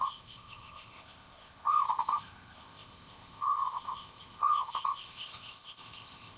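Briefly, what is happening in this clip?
Zebra doves cooing.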